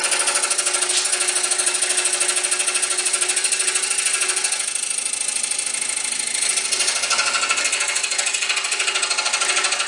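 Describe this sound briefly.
Scroll saw running steadily, its fine blade cutting through quarter-inch oak.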